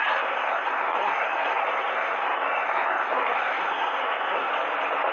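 Steady rushing background noise aboard a fishing boat at sea, with a short knock about a second in and another near the end.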